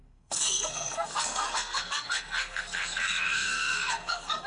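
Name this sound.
human laughter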